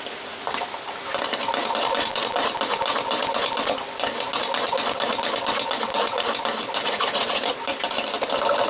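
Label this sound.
knife sharpener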